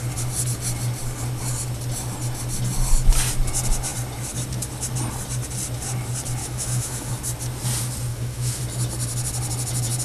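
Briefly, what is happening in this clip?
Graphite pencil scratching on sketchbook paper in quick, repeated sketching and shading strokes, over a steady low hum.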